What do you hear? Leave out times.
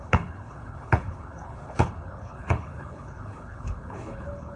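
Basketball bouncing on a paved driveway court.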